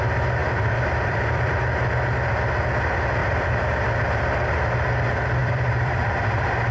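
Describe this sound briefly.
Single-engine light aircraft's piston engine and propeller running at a steady, even drone, heard from inside the cabin.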